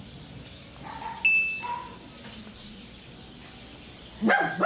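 A small poodle starts barking and yelping near the end, territorial barking at something beyond the gate. Earlier, a single brief high chirp about one and a half seconds in.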